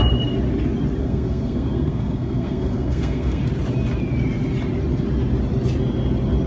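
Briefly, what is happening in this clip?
Inside a Sydney Trains Waratah A-set electric train.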